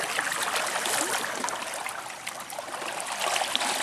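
Canoe paddle strokes: water splashing and trickling off the paddle blade and along the hull.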